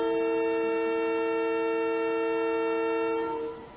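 Diesel locomotive's air horn sounding one long, steady blast of a chord with two strong notes, cutting off about three and a half seconds in.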